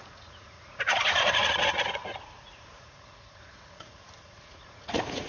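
Wild turkey gobbling once about half a second in, a loud rapid rattling call lasting about a second. A shorter, quieter sound follows near the end.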